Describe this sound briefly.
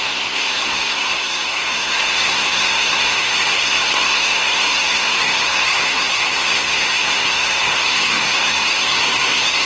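Iguaçu Falls' cascades and rapids pouring: a steady, even rush of falling water, mostly hiss with little low rumble.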